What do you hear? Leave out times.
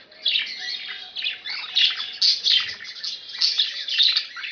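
Budgerigars chattering: a dense, nearly unbroken stream of quick, high chirps and warbles.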